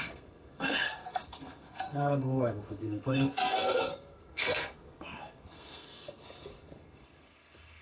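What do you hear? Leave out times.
Metal pots and a kadai clanking as they are moved about and set on a mud hearth, with a metal ladle knocking against them: a few sharp clanks.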